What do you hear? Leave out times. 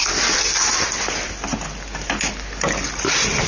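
Handling noise from a handheld phone being moved about: a string of short knocks, clicks and rustles.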